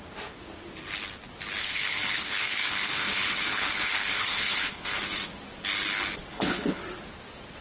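Electrolytic weld-cleaning brush hissing and sizzling for about four seconds as it is wiped along a stainless-steel TIG weld, the current through its fluid clearing the heat tint. Two sharp clicks follow near the end.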